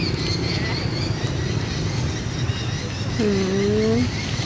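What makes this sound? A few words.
ambience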